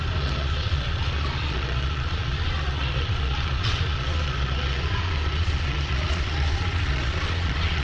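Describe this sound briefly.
Steady low hum of a large indoor arena's room noise, with indistinct background voices and a few faint sharp knocks.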